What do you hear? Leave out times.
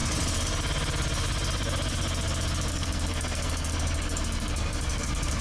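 Honda 15 kW propane generator's engine catching on choke.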